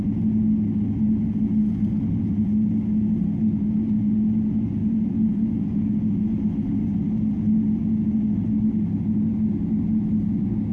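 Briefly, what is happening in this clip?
Inside the cabin of a Boeing 777-300ER, its GE90-115B engines running at idle while the plane taxis: a steady low hum with a droning tone.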